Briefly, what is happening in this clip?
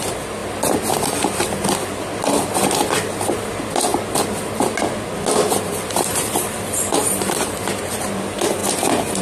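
Slate pencils crushed under a pestle in a bowl: a run of irregular sharp cracks and crunches as the sticks snap into small fragments.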